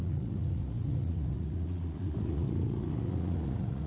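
Can-Am Maverick X3 Turbo RR's turbocharged three-cylinder engine idling steadily, its pitch rising slightly and settling again about halfway through.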